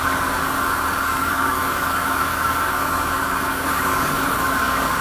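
Steady mechanical hum and hiss of running machinery, with a constant low tone underneath.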